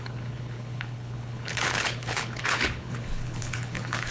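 Plastic packaging crinkling and rustling in bursts as the small Ziploc bags of diamond painting drills and the canvas are handled and set down, starting a little under two seconds in. A low steady hum lies underneath.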